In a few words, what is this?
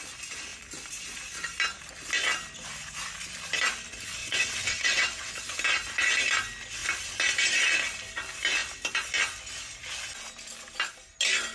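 stirring pan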